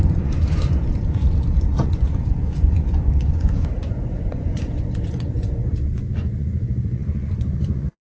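Low rumble of a car cabin with the engine running, with the light crackle of a thin plastic carrier bag being handled. The sound cuts off suddenly near the end.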